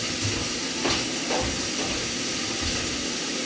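Steady hiss of steam from pots cooking on a gas stove, with a couple of faint knocks between a half and one and a half seconds in.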